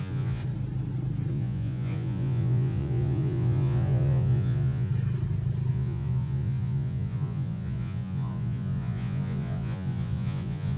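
A steady low hum, with light rustling of dry leaves and a few faint, short high chirps over it; the sound cuts out for a moment near the end.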